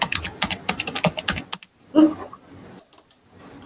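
Computer keyboard typing: a quick, irregular run of key clicks for about two seconds, then one louder click a little after two seconds in.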